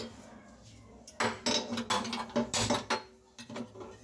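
Kitchenware clinking and knocking: about half a dozen sharp clinks in quick succession starting about one and a half seconds in, then a few fainter knocks as a glass pot lid is taken off.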